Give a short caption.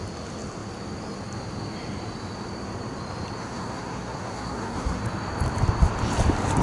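Insects singing one steady high note over faint outdoor hiss.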